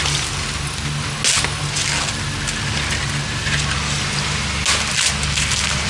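A long wooden pole struck down onto ice on a frozen, muddy trail to break it: one sharp crack about a second in, then two close together about four and a half seconds in. Idling Land Rover engines make a low steady hum underneath.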